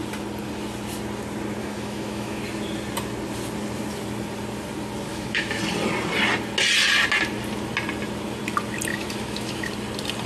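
A spoon stirring water in a metal cooking pot, scraping and clinking against the pot about six to seven and a half seconds in, with liquid sloshing. A steady low hum runs underneath.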